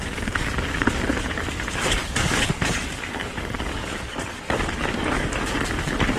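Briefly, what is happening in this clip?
Mountain bike tyres rolling over a wet, muddy and stony forest track, with small rattles and knocks from the bike.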